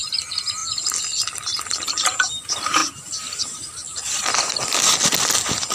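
Water dribbling from a plastic bottle onto dry rice bran, then a hand mixing the damp bran on a woven plastic sack. The mixing makes a gritty rustling that is loudest from about four to five and a half seconds in.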